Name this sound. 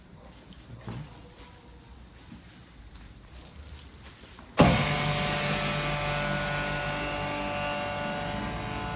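vacuum pump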